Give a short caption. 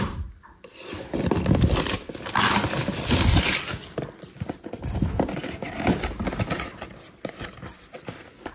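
Clear plastic shrink-wrap being cut and torn off a cardboard box.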